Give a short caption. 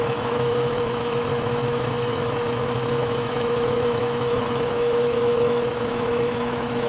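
A steady machine hum with one clear, even tone and a hiss above it, unchanging throughout.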